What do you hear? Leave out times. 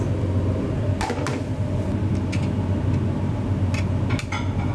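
Restaurant kitchen work: dishes and utensils clinking and knocking over a steady low hum of kitchen equipment.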